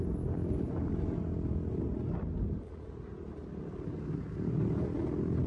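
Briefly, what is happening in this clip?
Motorcycle engine running while riding, revving up repeatedly with several rising pitch sweeps. Wind buffets the microphone throughout.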